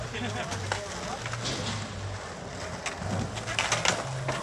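Indistinct voices of people talking, with a low, repeating hum underneath.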